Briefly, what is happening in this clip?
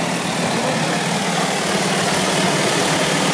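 Rotary surface-cleaner head spraying hot high-pressure water onto concrete to strip rubber tyre marks.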